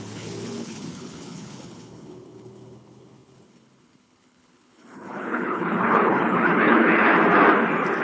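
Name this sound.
engine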